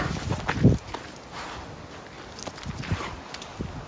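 A dog's paws stepping and shuffling on gravelly dirt close to the microphone: a few louder knocks and rustles in the first second, then faint scattered steps.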